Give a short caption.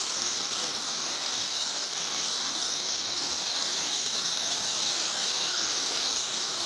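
Rain falling steadily: an even hiss that does not change.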